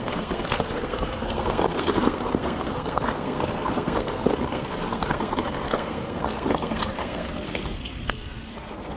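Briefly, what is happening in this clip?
Mountain bike rolling over a trail of loose, sharp stones.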